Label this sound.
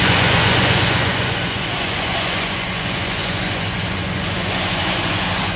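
truck engine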